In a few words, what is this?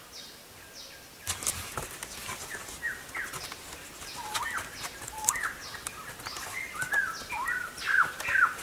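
bird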